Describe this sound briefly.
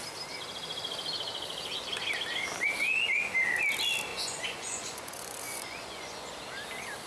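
Songbirds singing.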